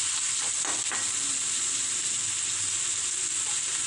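Chopped onions and ginger-garlic paste sizzling steadily in hot oil in a nonstick frying pan as they are stirred with a steel spatula. Two sharp clicks about a second in, the spatula knocking against the pan.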